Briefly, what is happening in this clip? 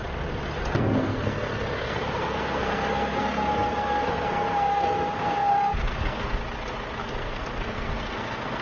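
John Deere tractor engine running steadily under load while the tipping trailer's hydraulics work.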